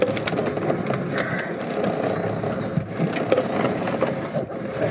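A boat's engine running steadily under a rushing noise, with fabric rustling and light knocks close by, from a changing robe brushing past and someone handling things on deck.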